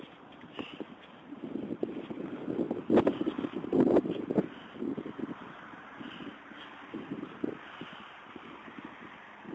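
Dry grass and bramble stems rustling and scraping against the camera as it is pushed through undergrowth, in irregular bursts with a few sharp crackles, loudest a few seconds in.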